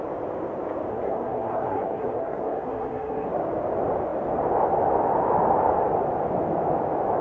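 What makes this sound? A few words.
sound effect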